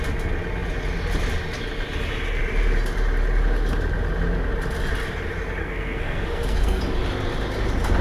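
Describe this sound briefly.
Mercedes-Benz Citaro G C2 Euro 6 articulated bus's diesel engine idling while parked.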